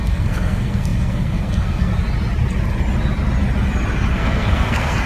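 Steady low rumble of a vehicle driving, heard from inside the cabin, with a hiss that grows near the end.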